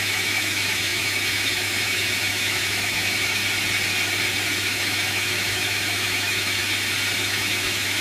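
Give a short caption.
Hotpoint washing machine running.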